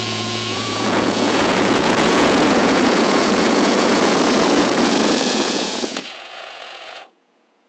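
Custom 2.5-inch 3S cinewhoop drone's ducted propellers spinning close to the microphone, a loud even rushing hiss. It cuts off about five and a half seconds in, leaves a quieter hiss, and stops about a second later.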